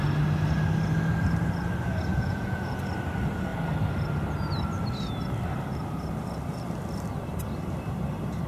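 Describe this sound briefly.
Embraer ERJ regional jet's turbofan engines running as the jet rolls along the runway. A whine falls slowly in pitch over a low hum, and the sound gradually fades.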